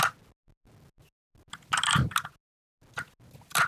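A few faint, short clicks of a computer keyboard and mouse, about four spread over a few seconds, against near silence.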